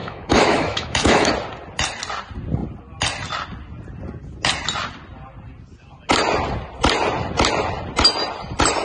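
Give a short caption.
Gunfire from several shooters on a three-gun match stage.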